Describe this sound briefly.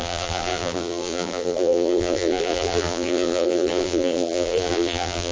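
A group of Alföldi-Körösi tumbler pigeons cooing, their calls overlapping almost without a break. A low rumble comes and goes underneath.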